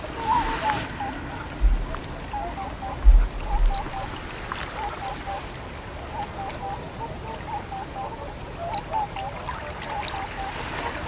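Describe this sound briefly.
Distant birds calling over and over in short, small groups of notes, over outdoor ambience. A few low thumps on the microphone are the loudest sounds, and there are a couple of brief gusts of noise.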